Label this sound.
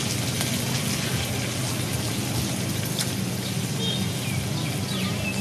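chopsticks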